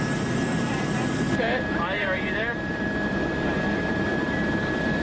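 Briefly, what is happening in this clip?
Steady helicopter engine and rotor drone with a constant high whine, with voices talking over it now and then.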